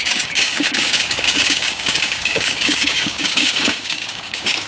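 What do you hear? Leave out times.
Steel-mesh garden wagon loaded with empty plastic buckets, rattling and clattering without a break as it is pulled over frozen, bumpy ground.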